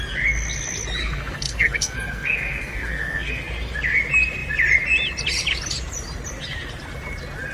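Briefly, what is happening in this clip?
Several birds singing and chirping at once in the open, with overlapping short chirps and quick trills.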